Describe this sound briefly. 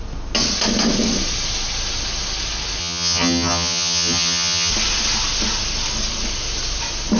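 A metal ladle stirs and scrapes garlic, green chilli and onion frying in oil in a wok, with a steady sizzle and many quick clinks against the pan.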